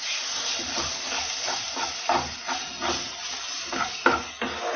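Besan roasting in hot ghee sizzles in a nonstick kadhai while freshly added mawa is stirred in with a wooden spatula. The spatula scrapes and knocks the pan in repeated quick strokes over a steady high hiss.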